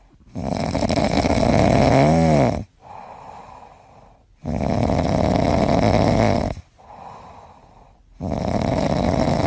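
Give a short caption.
A sleeping cat snoring loudly in a steady rhythm.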